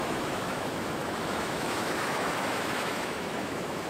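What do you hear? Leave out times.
Small waves washing in over a rocky, pebbly shore.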